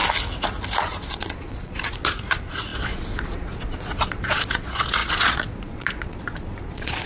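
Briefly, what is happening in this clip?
Thin clear plastic bag crinkling and crackling in irregular bursts as it is handled and opened to free a small PVC figure, with a few sharp clicks among the rustling.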